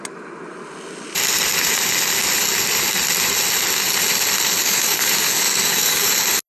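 Steak sizzling in a hot frying pan: a loud, steady hiss that starts abruptly a little under one and a half seconds in and cuts off shortly before the end.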